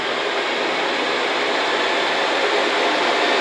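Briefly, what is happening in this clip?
A three-car KiHa 40-series diesel railcar train (KiHa 40 and KiHa 47 cars) pulls away from the platform and runs past, its diesel engines working under power.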